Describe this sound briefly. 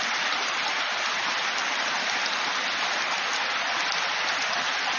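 Steady rainfall: an even, unbroken hiss of rain, with a few slightly louder ticks here and there.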